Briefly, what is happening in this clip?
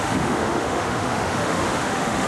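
Strong wind rushing steadily across an open cruise-ship deck in stormy weather, buffeting the microphone.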